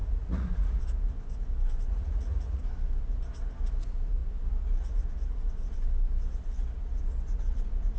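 Pen writing on paper: faint, quick scratching strokes as words are written out, over a steady low hum.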